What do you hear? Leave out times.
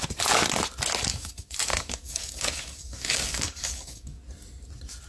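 A baseball card pack's wrapper crinkling and tearing as it is opened by hand.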